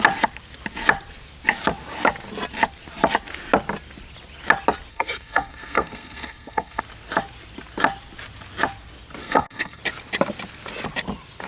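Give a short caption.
Steel cleaver chopping down through a root onto a thick wooden chopping block.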